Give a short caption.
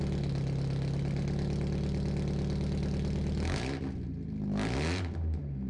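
Mazda Miata four-cylinder engine running through a freshly welded 2.5-inch straight-pipe exhaust on its first test fire, very loud.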